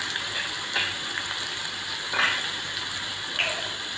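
Hot oil sizzling in a kadai of tempering (mustard seeds, cumin, dried red chillies, curry leaves, crushed garlic and turmeric), frying on the pan's remaining heat with the stove switched off. There is a steady hiss, with a few sharp pops.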